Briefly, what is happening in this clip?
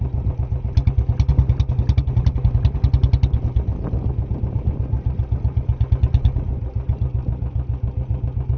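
A motorcycle engine running close by at a low, steady speed, its firing pulses rapid and even.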